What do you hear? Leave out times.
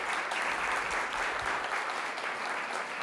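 Audience applauding: steady clapping from a seated crowd that starts right after the call for a warm welcome.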